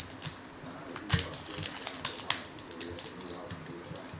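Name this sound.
card pack wrapper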